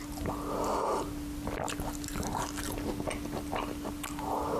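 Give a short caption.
Close-miked chewing of a chocolate-glazed pastry.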